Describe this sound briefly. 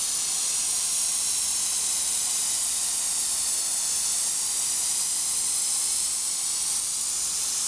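Gravity-feed spray gun hissing steadily as it sprays activator over the hydrographic film floating on the dip tank, which dissolves the film into liquid ink.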